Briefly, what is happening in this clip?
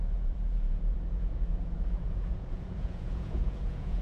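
A car driving slowly along a rough dirt track: steady engine hum under a continuous low rumble from the tyres on the gravel.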